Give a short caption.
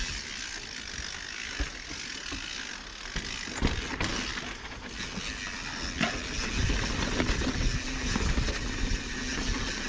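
Mountain bike's freewheel hub clicking while coasting, over the rumble and knocks of the tyres and frame on rocky trail.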